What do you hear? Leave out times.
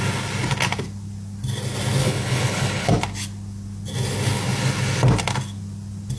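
Kinetic sand being sliced with a long plastic cutter.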